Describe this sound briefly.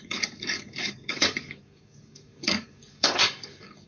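Hands handling a laptop motherboard on a wooden desk.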